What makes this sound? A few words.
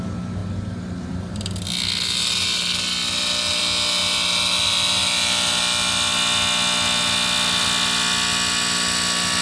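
grinder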